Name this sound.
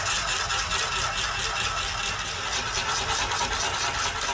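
lathe drilling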